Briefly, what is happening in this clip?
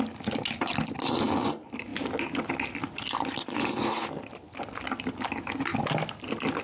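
Close-up mukbang eating sounds: a person slurping and chewing spicy tteokbokki with sauce-soaked glass noodles, a steady run of small smacks and clicks.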